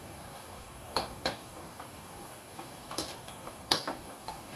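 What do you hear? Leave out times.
Scattered light clicks and taps, irregularly spaced, of a hand tool working bolts into a plastic motorcycle side fairing.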